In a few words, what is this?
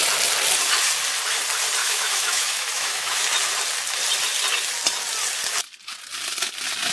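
frying food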